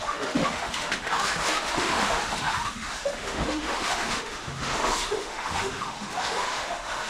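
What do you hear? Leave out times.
Water sloshing and splashing continuously, with irregular surges, as a caver wades and crawls through a flooded cave passage.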